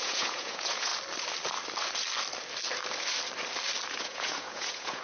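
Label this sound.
footsteps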